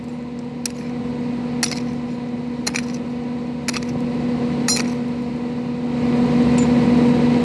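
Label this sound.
mattock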